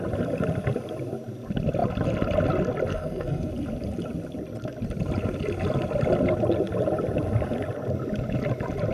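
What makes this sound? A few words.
scuba bubbles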